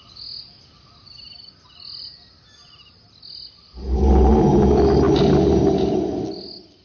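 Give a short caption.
Crickets chirping in a night-time jungle.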